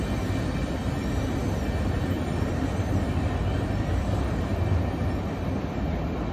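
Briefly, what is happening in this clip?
Freight train of tank cars rolling away along the tracks: a steady low rumble of wheels on rail.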